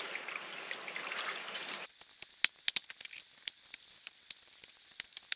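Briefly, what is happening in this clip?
Shallow water trickling and running.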